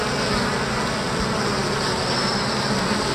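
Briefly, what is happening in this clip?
Honey bees buzzing around a hive entrance: a steady hum of many wings.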